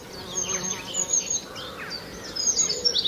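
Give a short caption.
Several songbirds chirping and singing together.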